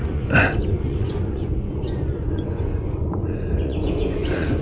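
Steady wind rumble on the microphone with a few bird chirps, and a brief noisy burst about half a second in.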